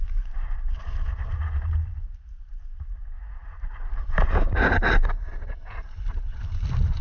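Wind buffeting the microphone during a descent on snow, with skis or board hissing and scraping over the snow. About four and a half seconds in comes a loud burst of snow scraping and spraying, as from a hard turn.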